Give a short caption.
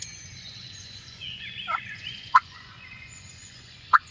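Dawn chorus of many songbirds chirping and singing, with wild turkeys gobbling.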